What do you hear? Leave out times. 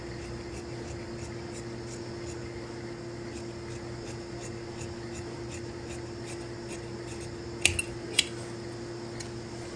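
Large tailor's shears cutting through wool coat fabric.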